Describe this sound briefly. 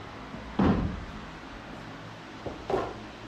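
Weight plates being handled and loaded onto an Olympic barbell: a series of knocks and clanks of bumper plates and metal.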